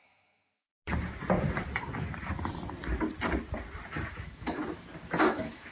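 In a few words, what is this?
knocks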